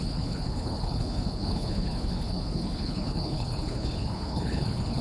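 Crickets and other insects trilling steadily in a continuous high chorus, with a second, lower chirp repeating about twice a second and a low rumble underneath.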